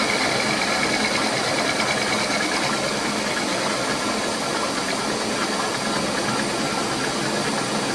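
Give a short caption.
A workshop machine tool running steadily while cutting the welds off a welded stack of clamp plates.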